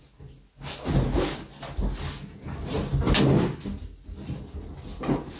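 Inflated exercise balls squeaking and rubbing against each other, the wooden floor and a person's jeans as the person shifts and sits on them, with soft thumps. The irregular squeaks and scrapes start about a second in and are loudest a little past halfway.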